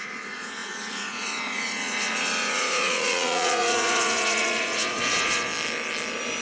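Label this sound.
model aircraft engine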